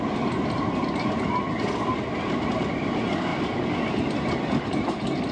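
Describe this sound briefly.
Seibu 30000 series electric commuter train running steadily along the track, heard from inside the front car: an even rumble of wheels on rail with a faint whine that holds a steady pitch.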